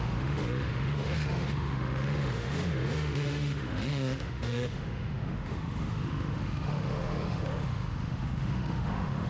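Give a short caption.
Dirt bike engines passing one after another, their pitch rising and falling as the riders throttle on and off.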